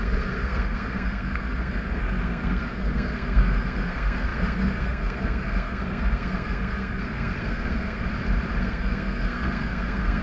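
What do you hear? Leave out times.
Triumph Tiger 955i's three-cylinder engine running steadily at cruising speed, with wind noise on the microphone.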